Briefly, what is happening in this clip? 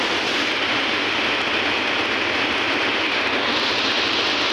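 Water rushing out of an open dam spillway gate and churning in the river below, a loud, steady roar.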